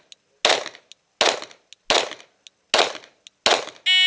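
Five 9mm Glock pistol shots fired at a steady pace, about three-quarters of a second apart, each trailing off quickly. Near the end comes a shot timer's start beep.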